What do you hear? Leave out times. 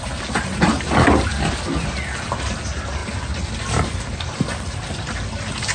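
Sows grunting now and then as they feed on leafy greens.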